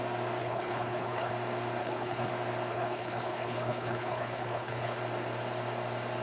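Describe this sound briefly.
Delta benchtop drill press motor running steadily while the bit is fed down through a steel bar.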